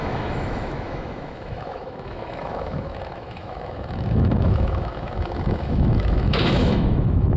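Skateboard wheels rolling over stone paving, starting about halfway through, with two sharp clacks of the board about a second apart near the end.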